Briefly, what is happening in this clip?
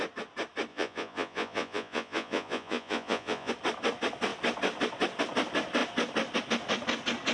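Three-foot-gauge steam tank locomotive working a train past.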